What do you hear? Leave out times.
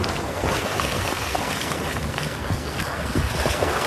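Feet splashing through shallow seawater as children wade and run, with small waves lapping at the shoreline and wind rumbling on the microphone.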